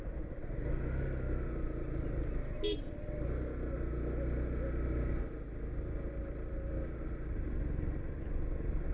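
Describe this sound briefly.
Yamaha motorcycle engine running steadily at cruising speed, with wind rushing over the microphone.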